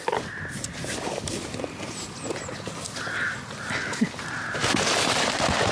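Soft footfalls on paddock grass, becoming louder and busier in the last second.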